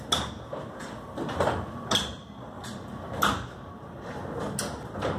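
A 24 × 10 ft glass-panelled overhead door lowering under its variable-speed DC drive. It gives a steady low running noise, with about five sharp clacks at irregular intervals as it comes down.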